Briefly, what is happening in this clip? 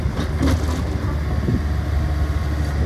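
Takeuchi midi excavator's diesel engine running steadily while the boom, arm and bucket are worked and the upper structure swings, with sharp clanks and knocks now and then.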